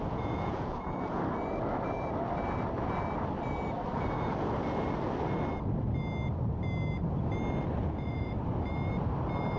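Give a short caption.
Paraglider variometer beeping: runs of quick, high, evenly spaced beeps, several opening with a rising chirp, signalling that the glider is climbing in lift. The beeping breaks off a few times and starts again, over loud wind rushing past the microphone.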